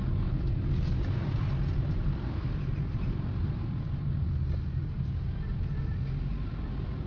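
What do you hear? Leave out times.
Car cabin noise while driving, a steady low rumble of engine and road, with indistinct voices coming and going over it.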